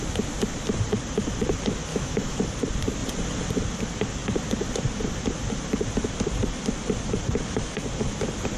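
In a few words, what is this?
dough kneading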